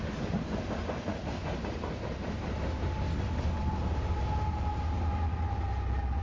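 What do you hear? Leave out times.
Loaded coal cars rolling past: steady rumble of steel wheels on the rails with clickety-clack over the rail joints.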